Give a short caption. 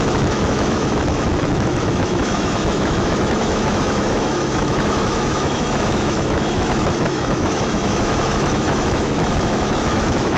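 Three-wheeled ATV engine running steadily while being ridden, loud and close, with rumbling noise from the ride on the microphone.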